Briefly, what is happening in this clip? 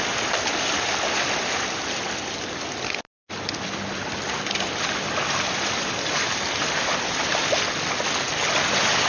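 Steady moving-water noise around a slalom kayak paddling through gates.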